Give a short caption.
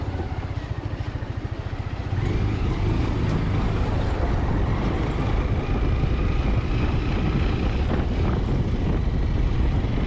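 Motorcycle engine running steadily while riding a rough dirt road, with road and wind noise.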